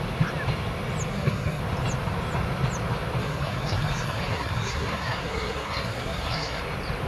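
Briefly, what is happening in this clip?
ČD class 113 electric locomotive hauling a passenger train away around a curve.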